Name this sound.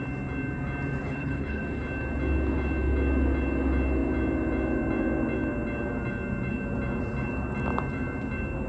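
crossing bell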